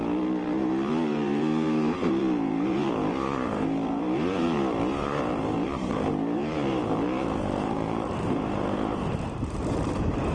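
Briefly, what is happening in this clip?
A 2019 Yamaha YZ250F's single-cylinder four-stroke engine, heard up close from the handlebars, revving up and falling back again and again as the bike accelerates, shifts and slows over the track.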